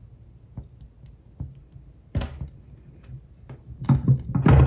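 A few light clicks and taps from a small metal Stirling engine model being handled by hand around its flywheel and base, with a sharper knock about halfway through and a quick cluster of clicks near the end. The engine is still heating up on its alcohol burner and not yet running.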